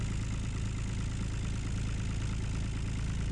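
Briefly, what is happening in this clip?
Tractor engine idling steadily, with an even, unchanging chug that holds throughout.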